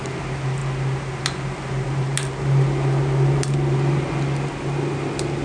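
Lock pick working the pins of an ASSA pin-tumbler cylinder under tension, giving a few sharp metallic clicks, the loudest about two seconds in. A steady low hum runs underneath.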